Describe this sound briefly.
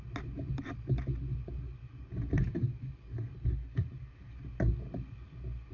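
Wind buffeting and handling noise on a GoPro strapped to a cargo bundle.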